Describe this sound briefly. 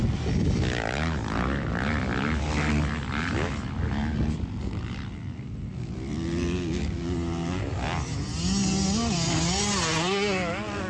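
Motocross dirt bike engines revving, their pitch rising and falling repeatedly with the throttle and growing louder several times as bikes pass close.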